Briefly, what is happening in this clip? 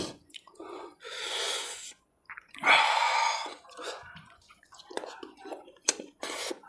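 Fingers squelching and clicking in a thick mutton curry as puri is torn and a rib piece is picked out.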